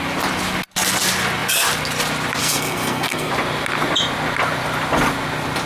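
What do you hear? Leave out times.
Scattered light clicks, knocks and short scuffs of a person moving about on a hard floor, over a steady low hum.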